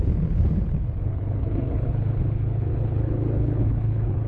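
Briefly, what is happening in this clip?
Scooter engine running at cruising speed with wind rushing over the microphone.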